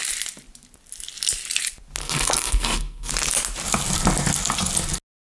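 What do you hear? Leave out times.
Sticky glitter slime being squeezed by hand and forced through a garlic press and a hand-cranked meat grinder: four short bursts of dense crackling and popping, one after another.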